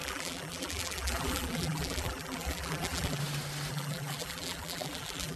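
Jet ski engine running steadily under way, with rushing wind and water noise over the microphone; the noise swells twice and drops off abruptly near the end.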